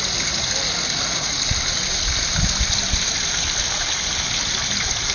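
Water splashing in a fountain, a steady even hiss. A few low thumps on the microphone come about one and a half to three seconds in.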